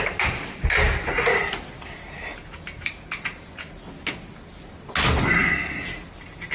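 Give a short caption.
Scattered clicks and small plastic knocks as electrical wires are pushed into flush-mounted wall boxes and a socket mechanism is handled with a screwdriver.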